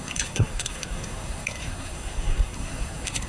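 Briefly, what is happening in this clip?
Climbing gear clinking: metal carabiners and protection knocking together on a harness rack in scattered light clicks and jingles.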